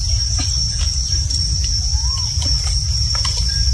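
Forest insects droning steadily at a high pitch over a low rumble, with a few faint ticks and one short rising-and-falling call about two seconds in.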